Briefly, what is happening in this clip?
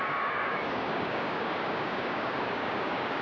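Radio receiver static from the NanoSail-D2 CubeSat's 437.270 MHz beacon downlink.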